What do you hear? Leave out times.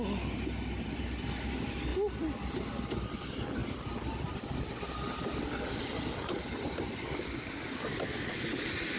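Wind buffeting the microphone in the rain on an airport apron, a steady low rumble with scattered voices of people walking nearby.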